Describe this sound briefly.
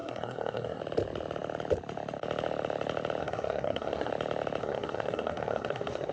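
Homelite two-stroke chainsaw running.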